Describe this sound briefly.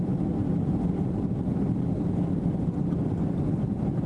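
Jet airliner cabin noise on final approach, heard from a window seat beside the turbine engines: a steady engine drone and rush of air.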